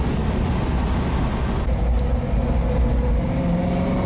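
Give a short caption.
1967 Ford Mustang Shelby GT500 'Eleanor' V8 engine held at high, steady revs while the car spins its rear tyres in donuts and a burnout.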